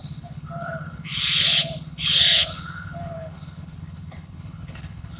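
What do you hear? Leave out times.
Birds calling in a tree: loud, harsh, scratchy calls in short clusters, several runs of two to four, with soft short falling notes and brief higher notes repeated in the gaps between them.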